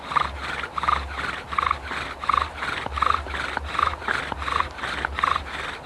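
Bow drill spinning a wooden spindle in a hearth board with steady, light strokes: the spindle squeaks against the board in a short squeal at each stroke, about three every two seconds. This is the warming-up stage, with little downward pressure, before the friction is pushed to make an ember.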